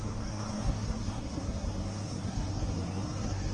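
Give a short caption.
Yamaha Bruin 350 ATV's single-cylinder four-stroke engine running under way, over a steady hiss.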